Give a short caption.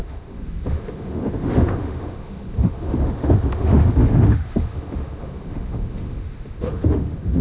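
Kayak paddling.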